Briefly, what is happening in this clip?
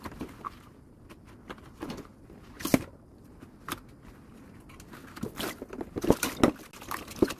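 Dishes and a plastic sink splash guard handled in a kitchen sink: scattered light knocks and clatter.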